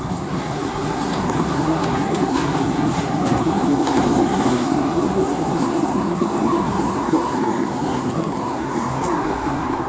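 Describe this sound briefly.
A diesel non-step city bus pulling away from a stop and driving past.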